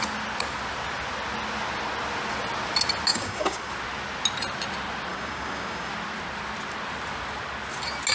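Scattered light metallic clicks and clinks of a wrench working on a fitting as an adjustable hydraulic line fitting is snugged into a SeaStar hydraulic steering helm. The clicks come in small clusters: near the start, around three and a half seconds in and near the end, over a faint steady hum.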